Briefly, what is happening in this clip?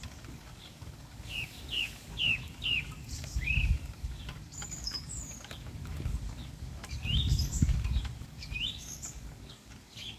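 Small birds singing in runs of short, quick chirps, with several low rumbles in between.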